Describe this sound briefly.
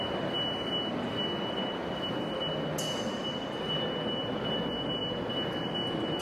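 Haulotte Compact 14 scissor lift lowering its platform, a steady high-pitched descent alarm tone sounding over the even rushing noise of the descent.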